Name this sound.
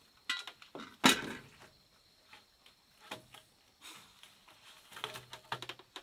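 knocking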